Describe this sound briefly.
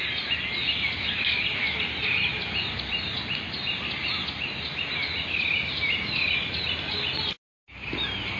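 Many birds calling and chirping together in a dense chorus of quick repeated notes, over a low steady rumble.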